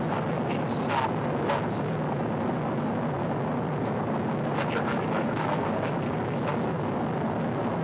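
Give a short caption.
Steady rushing cabin noise of a Boeing 777 airliner in flight, the engines and airflow blended into one even sound, with a few brief clicks here and there.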